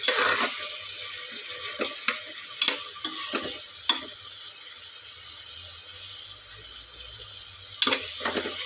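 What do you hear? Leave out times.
Onions, garlic, dried red chillies and curry leaves sizzling in hot oil in a pressure cooker, with a metal spoon stirring and scraping against the pot in frequent clicks.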